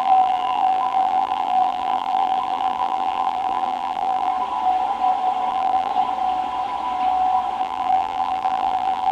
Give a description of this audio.
Vibrations in solids can be pickup by a contact microphone. Here the vibrations in the metal pipe caused by flowing water are heard.